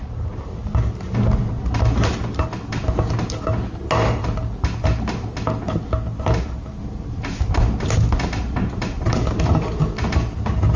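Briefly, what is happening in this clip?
Victorinox Swiss Army knife can opener levering its way around the rim of a tin can: a long string of irregular sharp metallic clicks and crunches as the cutter is rocked up and down and punches through the tin lid in small steps.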